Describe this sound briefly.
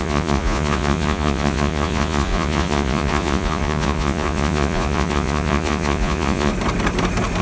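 Case steam engine running steadily as it powers a sawmill, with a fast, even beat of exhaust knocks over a continuous steam hiss.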